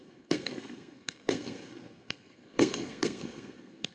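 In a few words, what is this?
fireworks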